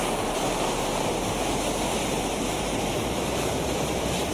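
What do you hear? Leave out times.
A mass of glued matchsticks burning as a jet, giving a loud, steady rushing hiss of flame out of the back of the cylinder.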